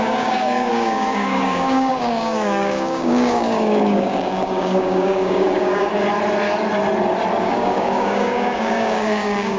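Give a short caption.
Several Pro Stock race car engines running hard at racing speed. Their overlapping engine notes rise and fall in pitch as the cars accelerate and ease off.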